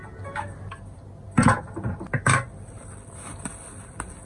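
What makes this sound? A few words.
plastic bag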